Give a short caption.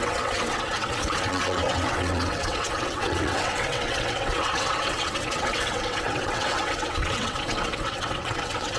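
Pork adobo sizzling and bubbling in its sauce in a nonstick pot, a steady hiss, while a wooden spatula stirs the meat with scattered light knocks against the pan.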